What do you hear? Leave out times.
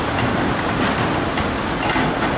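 Steady background hiss.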